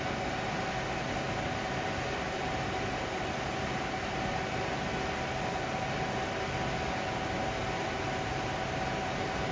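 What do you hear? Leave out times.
Steady mechanical hum with a few constant mid-pitched tones in it, unchanged throughout.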